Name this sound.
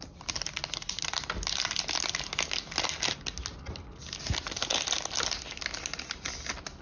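card pack wrapper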